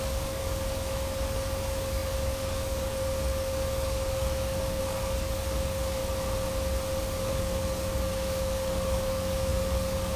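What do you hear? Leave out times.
A steady, unwavering hum at one pitch, over a low rumble.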